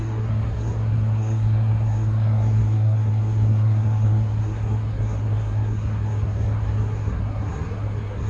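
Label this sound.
machine hum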